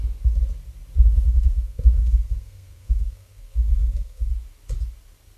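Typing on a computer keyboard: soft, dull keystrokes in uneven bursts, thinning out near the end.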